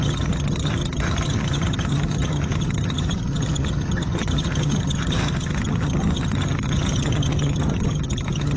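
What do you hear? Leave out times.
Traffic noise close behind a concrete mixer truck: a steady diesel engine running low, with road and wind noise.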